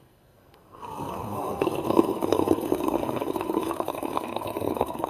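A person drinking from a glass mug close to the microphone, taking long continuous gulps of liquid. The drinking starts about a second in and carries on to the end.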